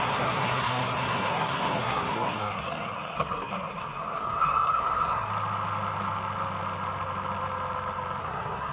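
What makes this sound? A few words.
vehicle engine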